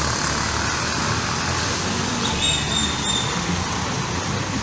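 Steady outdoor traffic rumble from a nearby street, with a brief faint high-pitched tone about two and a half seconds in.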